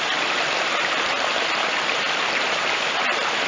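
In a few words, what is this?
stream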